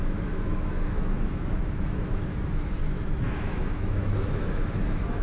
Ospedale di Cattinara, Trieste, Italy - corridor, emergency department
slide gates, spoken words, beds on wheels, steps ...
Università degli Studi di Trieste, Trieste, Italy, 10 September 2013